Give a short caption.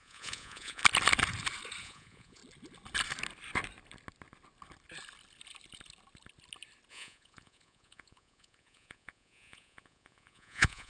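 Water sloshing and splashing against a waterproof camera housing at the surface of a lake, in uneven bursts.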